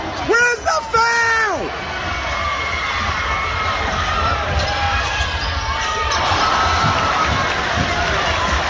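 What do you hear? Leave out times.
A basketball bouncing on a hardwood gym floor during play, with players' and fans' voices over a steady crowd murmur in a large, echoing gym.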